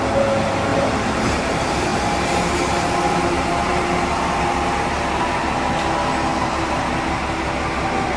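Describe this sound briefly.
A diesel railcar at the station, its engine running steadily with a droning hum.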